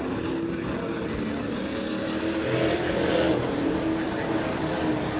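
Several race truck engines running at speed on an oval track, their overlapping engine notes shifting in pitch, growing loudest about three and a half seconds in as the pack comes nearer.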